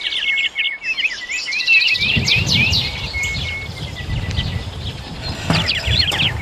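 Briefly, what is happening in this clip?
Songbirds chirping and trilling in quick repeated phrases.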